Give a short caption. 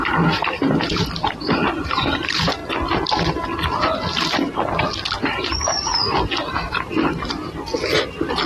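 Close-miked chewing and lip-smacking of a person eating rice and curry with her fingers: an irregular run of soft wet clicks and crunches.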